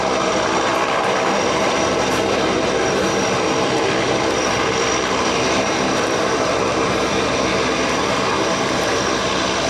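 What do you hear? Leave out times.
Lockheed C-130H-30 Hercules' four Allison T56 turboprop engines running while the aircraft taxis.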